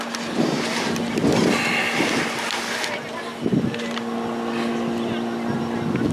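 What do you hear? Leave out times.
Scattered distant shouts and calls from soccer players and spectators over a steady hum.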